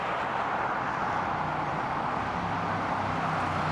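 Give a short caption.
Steady motorway traffic: lorries and cars passing below, with a continuous tyre-and-road rush.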